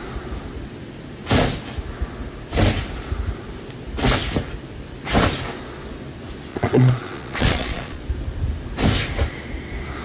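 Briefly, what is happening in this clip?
A dog throwing a tantrum on a bed.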